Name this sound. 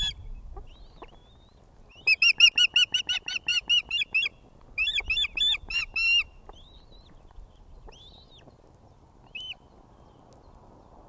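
osprey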